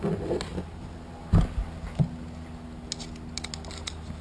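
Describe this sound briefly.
Irregular clicks, taps and light rattles of a hand tool and screws against a Stihl 026 chainsaw's plastic housing as the handlebar tube is screwed on.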